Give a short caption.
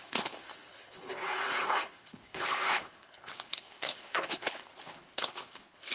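Footsteps crunching on gravel.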